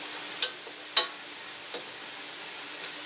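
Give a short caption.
Wooden spatula stirring vegetables cooking in a stainless steel pot, over a steady sizzle, with a few sharp knocks of the spatula against the pot.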